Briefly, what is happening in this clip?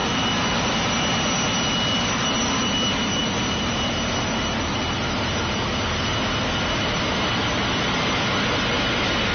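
Loud, steady hum of a container ship's engine room: running diesel generator sets and other machinery, with a thin, steady whine on top.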